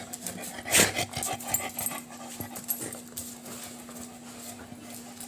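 A dog moving about right over the microphone, making irregular short noises and clicks, with one louder burst about half a second in.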